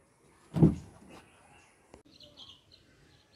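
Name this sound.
bird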